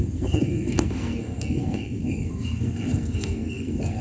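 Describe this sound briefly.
Sheet of origami paper being creased and pressed flat by hand, in a few short crackles and taps, against a steady background of birds chirping.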